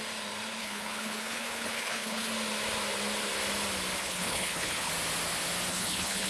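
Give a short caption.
Turbocharged diesel pulling tractor at full throttle hooked to the sled.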